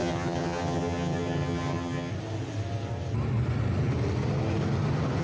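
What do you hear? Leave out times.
Dirt-track race cars running hard on a dirt oval, several engines at once, with the pitch rising and falling as cars pass one after another.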